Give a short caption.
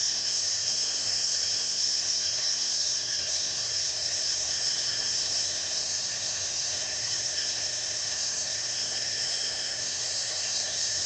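Car petrol engine running at raised revs, its throttle held open by hand, during an engine flush with cleaning fluid drawn through a tube into the intake.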